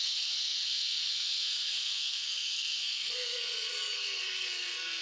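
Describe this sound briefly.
Air-bag suspension on a 1991 Toyota pickup dumping air with a loud, steady hiss as the truck lowers to the ground.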